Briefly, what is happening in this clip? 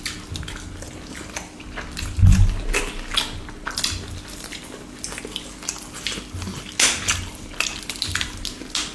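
Close-up chewing and biting of curried mutton leg meat eaten by hand, with wet mouth smacks and a few sharper clicks; the meat has turned tough.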